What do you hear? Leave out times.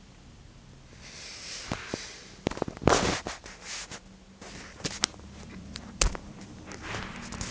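Scattered sharp clicks and knocks over rustling, as a phone camera is handled and carried low across a carpeted room.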